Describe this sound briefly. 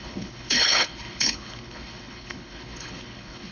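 Fork and spoon clinking and scraping against plates during a meal, in scattered small clicks.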